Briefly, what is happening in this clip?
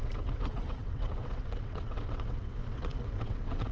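Steady, loud rumbling noise from riding a bicycle along a busy city street: wind buffeting the camera's microphone, with road and traffic noise underneath.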